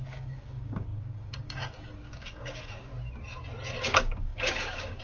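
Oil dipstick of a 2007 Hummer H3 being handled to check the level after an oil change: rubbing and scraping with a few clicks, the loudest a sharp knock about three and a half seconds in, over a steady low hum.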